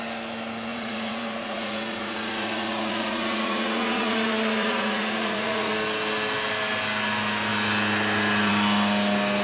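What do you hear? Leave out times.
Ultralight trike's engine and propeller running.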